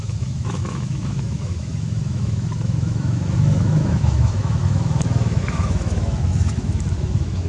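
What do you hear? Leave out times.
Dry twigs and brush rustling and clicking as they are pushed aside, over a steady low rumble.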